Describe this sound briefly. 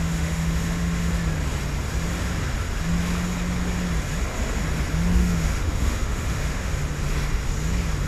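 Jet ski engine running under way.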